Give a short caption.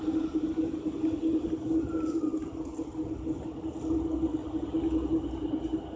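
Street ambience heard from a moving bicycle: a steady low hum over a constant rumble of road and wind noise.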